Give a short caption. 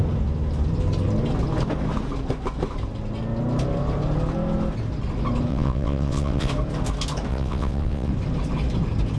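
A 2004 Subaru Impreza WRX STI's turbocharged flat-four engine, heard from inside the cabin at rallycross pace. It revs up and drops back again and again through the gears and corners over a heavy low rumble of road and tyre noise.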